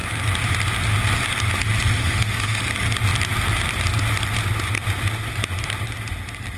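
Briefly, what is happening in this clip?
Go-kart engine running at racing speed, heard from on board, over a steady hiss of wind and tyre spray from the wet track.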